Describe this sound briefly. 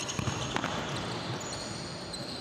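Futsal ball striking and bouncing on an indoor court floor.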